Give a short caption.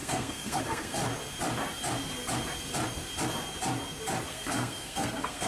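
Steam locomotive No. 89, a Canadian National 2-6-0, under way, its exhaust chuffing in a regular rhythm over a steady hiss of steam.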